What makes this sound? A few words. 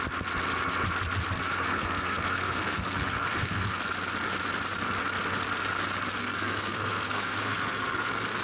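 race car engine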